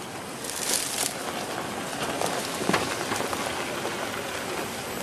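Chevrolet Colorado ZH2 fuel-cell pickup's off-road tyres crawling over loose rocks and gravel: a steady crunching crackle with scattered sharp cracks of stone, louder for a moment about a second in.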